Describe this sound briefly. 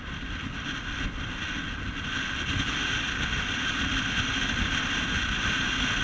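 Motorbike ride heard from a bike-mounted camera: the engine runs steadily with road and wind noise on the microphone.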